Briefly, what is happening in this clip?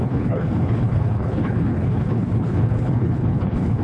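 Steady cabin noise of an Airbus A220-100 in flight: a constant low rumble of its geared turbofan engines and the airflow past the fuselage.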